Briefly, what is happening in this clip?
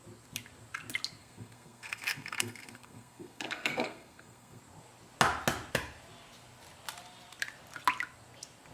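Two eggs cracked one after the other into a glass mixing bowl: sharp taps of shell against the bowl, shell crunching and small clicks as each is broken open.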